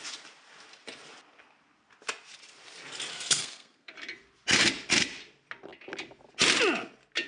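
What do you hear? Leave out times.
Impact wrench running in a series of short bursts.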